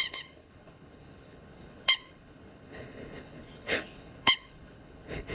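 Squeaky rubber hamburger dog toy squeezed by hand, giving short high squeaks: two quick ones at the start, then single squeaks about two seconds and four and a half seconds in. A short soft knock comes between the last two.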